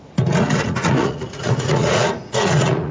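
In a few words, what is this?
firebrick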